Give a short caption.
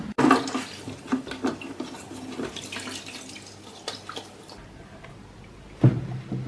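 Plastic vacuum dust tank being scrubbed with a cloth in a sink of soapy water: water sloshing and splashing, with occasional knocks of the plastic against the sink.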